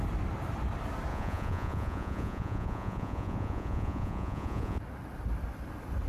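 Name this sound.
car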